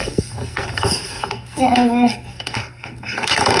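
Hard plastic shape-sorter pieces clicking and knocking against a plastic shape-sorter ball and the tabletop: scattered light clicks, thickening near the end. A short child's vocal sound comes about two seconds in.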